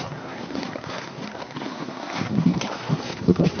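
Gusting wind on the microphone mixed with footsteps crunching in deep snow, with faint voices in the background.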